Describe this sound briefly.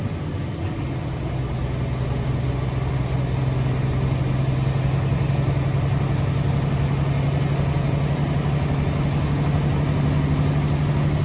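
Mack Granite dump truck's diesel engine running under way.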